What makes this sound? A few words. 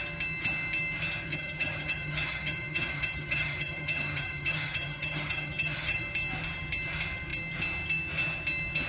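steam locomotive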